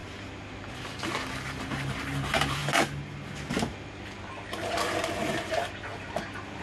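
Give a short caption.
Hard plastic parts and packaging being moved and set down on a counter: scattered knocks and clacks.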